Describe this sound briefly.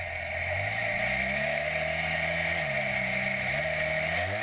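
Adventure motorcycle engine under hard riding on a sandy track.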